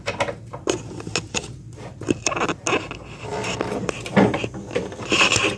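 Irregular light clicks, knocks and scrapes of a data logger module and its plastic enclosure being handled as the module is fitted into the enclosure. The loudest knock comes a little past the middle.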